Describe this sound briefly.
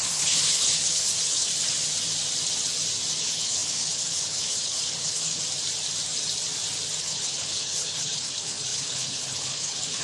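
Butter melting and sizzling in hot oil in a frying pan.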